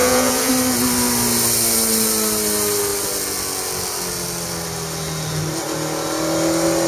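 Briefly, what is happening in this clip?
Kawasaki Z1000 inline-four motorcycle engine under way, its pitch rising and falling as the rider works the throttle through a run of bends.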